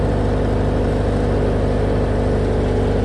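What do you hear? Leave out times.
Doosan 30 kVA diesel generator running steadily under load from an inductive load bank, an even, unchanging engine note.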